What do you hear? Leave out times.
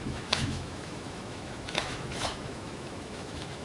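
Cloth rag rubbing and rustling over a Glock 19's frame as it is wiped clean after brushing, with the frame clicking and knocking against the hands now and then.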